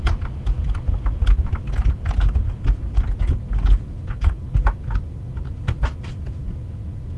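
Typing on a computer keyboard: irregular key clicks, stopping about six and a half seconds in.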